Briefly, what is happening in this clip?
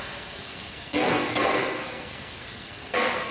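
Long stirring paddle knocking against a large steel stockpot: a string of sharp metallic clanks with a short ringing decay, about seven in all, some in quick pairs.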